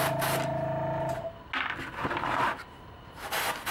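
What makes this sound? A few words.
airbrush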